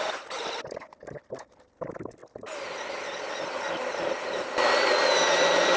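Cordless Milwaukee M18 chainsaw running briefly, falling quiet for about two seconds, then spinning up and biting into a large log about four and a half seconds in, cutting loudly with a steady motor whine under load. It is hard cutting through thick wood.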